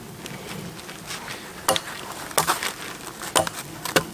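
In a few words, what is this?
hatchet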